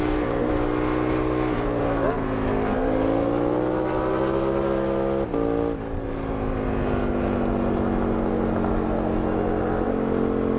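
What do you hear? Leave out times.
Aprilia Tuono 1000R's V-twin engine, heard from the rider's seat, revving hard. Its pitch rises and falls over and over as the bike accelerates out of bends and slows into them, with a few abrupt breaks in the pitch.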